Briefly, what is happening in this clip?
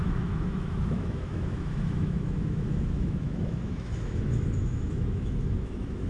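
Wind buffeting the microphone of a moving electric scooter, a steady low rumble mixed with city traffic noise.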